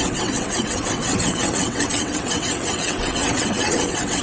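Kitchen knife scraping and sawing against the skin of a whole Spanish mackerel, in quick repeated strokes about three a second.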